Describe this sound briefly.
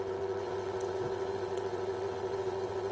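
Belt-and-pulley drive of a W12 watchmaker's lathe milling setup starting up.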